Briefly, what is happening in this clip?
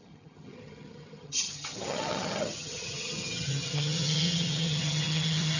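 DIY CNC mill's spindle starting up.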